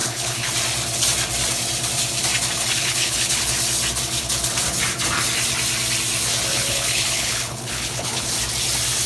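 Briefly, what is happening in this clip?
Water spraying steadily from a handheld dog-bathing sprayer onto a wet dog's coat and the floor of a stainless steel grooming tub, with a steady low hum underneath.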